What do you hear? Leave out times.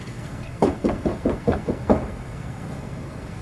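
A metal-bar fence rattling and clinking as a deer caught in it struggles. Scattered scraping and clicking come first.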